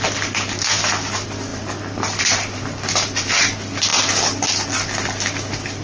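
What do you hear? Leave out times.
Canvas restraint sack and its webbing neck collar rustling and crinkling in irregular short bursts as hands adjust and fasten the collar.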